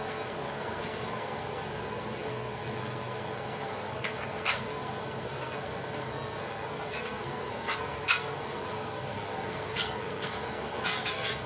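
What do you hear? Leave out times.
Induction cooktop running with a steady fan hum and a thin high whine. A few light clicks and knocks come from the lidded pot being handled.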